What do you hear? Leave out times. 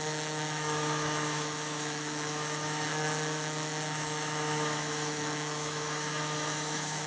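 Stel Max 403s pulsed MIG welding arc on aluminum with ALSi5 wire and straight argon shielding gas: a steady, continuous hiss with a low, even buzzing hum underneath, held without a break through one long bead.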